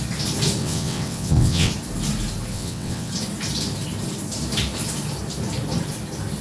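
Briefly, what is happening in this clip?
Shower water spraying and splashing steadily, with a few sharper splashes.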